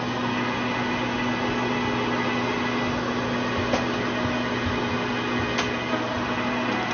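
A small motor running with a steady hum and whir, like an appliance fan, with a couple of faint clicks.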